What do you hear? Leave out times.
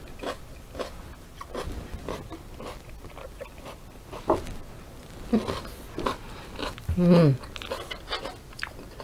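Close-miked chewing and crunching of mouthfuls of food, with short sharp crackles throughout.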